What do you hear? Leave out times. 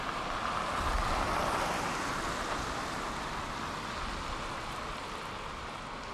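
Road traffic: a steady wash of vehicle noise.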